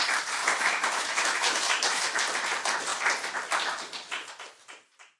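Audience applauding: dense clapping from many hands, fading near the end and then cutting off abruptly.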